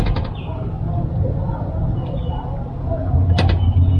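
Metal wire smoker racks rattling in a quick run of clicks just after the start, then a single sharp clink near the end, as fish ribs are laid on them. A low steady hum runs underneath.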